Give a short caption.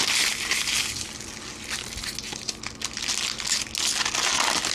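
Foil wrappers of Topps Chrome football card packs crinkling and crackling as packs are handled and torn open, with cards handled between. The sound comes in irregular bursts with sharp snaps.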